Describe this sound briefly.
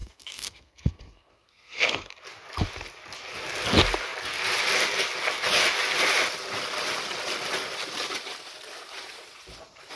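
White packing paper crinkling and rustling as hands crumple and fold it for wrapping.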